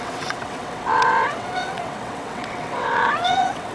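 A cat meowing twice, two short calls about two seconds apart.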